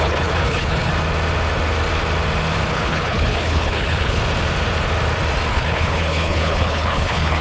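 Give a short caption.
1982 John Deere 4040's 5.9-litre six-cylinder diesel engine running under load as it pulls a four-furrow reversible plough through stubble, a steady low drone.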